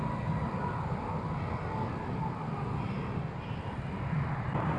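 Steady road noise heard from a moving bicycle: wind rumbling on the camera's microphone, mixed with the engines and tyres of surrounding city traffic.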